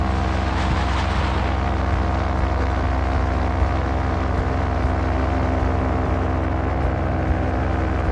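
Paramotor engine and propeller running at a steady throttle, a constant drone with wind noise over it.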